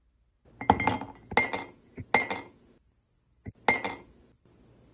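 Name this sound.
ice cubes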